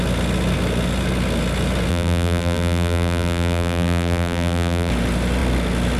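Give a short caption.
Kubota V3300 four-cylinder diesel engine of a Kubota SQ3330 33 kW generator set running at a steady, unchanging speed, heard with the enclosure doors open.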